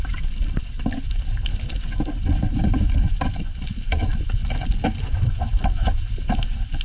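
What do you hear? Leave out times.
Underwater sound around a freediver moving over a reef.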